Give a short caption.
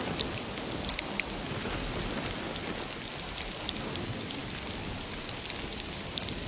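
Steady rain falling outdoors, with a low rumble underneath and scattered sharp drips and splashes.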